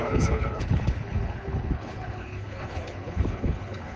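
Low, irregular rumble on a phone microphone outdoors, typical of wind buffeting the mic, with faint voices in the background.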